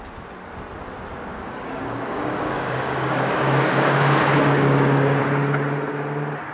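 Mercedes-Benz W126 560SEL's 5.6-litre V8 driving past at a normal, steady pace through an MEC Design aftermarket exhaust in its loud 'Earthquake' version. The steady exhaust note swells as the car approaches, is loudest about four and a half seconds in, then drops away as it drives off.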